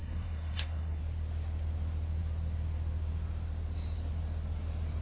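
Steady low rumble, with one sharp click about a second in and a short hiss near the end.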